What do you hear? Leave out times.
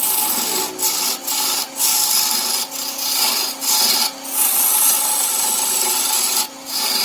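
Wood lathe running while a hand-held turning tool cuts into a spinning wooden blank.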